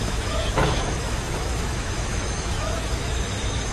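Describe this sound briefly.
Field ambience.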